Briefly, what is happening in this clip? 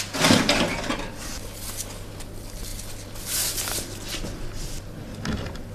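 Kitchen handling sounds: a bowl and utensils being moved about on a worktop, in a few noisy rustling swells over a low steady hum.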